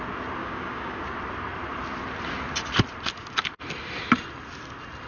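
A steady hiss, then, about halfway in, a short run of clicks and scrapes: stony soil being worked with a small hand hoe-cultivator.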